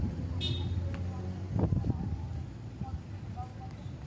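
Street ambience: a vehicle engine runs low and steady for about the first two seconds, then fades. Background voices of people are heard, with a brief high chirp about half a second in.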